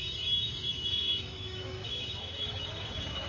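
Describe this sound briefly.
Busy street traffic: motor vehicle engines running steadily.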